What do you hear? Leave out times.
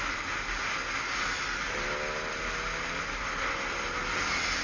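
Steady wind rush and road noise of a motorcycle at dual-carriageway speed, heard through a helmet-mounted camera, with the Honda CBF500's parallel-twin engine note underneath.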